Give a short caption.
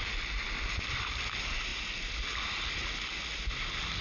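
Water heard from an action camera in a waterfall's plunge pool.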